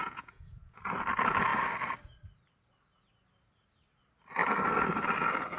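A potted bonsai in a plastic tub being shifted and turned on a concrete slab: three scraping bursts, the first short and the next two each over a second long, with a pause between the second and third.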